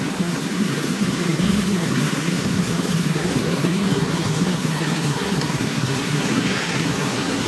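Steady low hum of an idling vehicle engine under a faint outdoor hiss.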